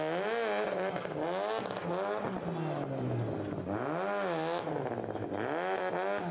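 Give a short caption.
Rally car engine revving up and falling back again and again as the car, stuck nose-first in a roadside ditch, works to drive itself free.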